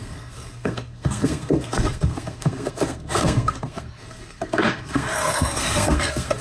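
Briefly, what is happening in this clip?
Cardboard shipping box being pulled open by hand: flaps bent back and cardboard scraping and rustling, with several sharp knocks as the box is handled.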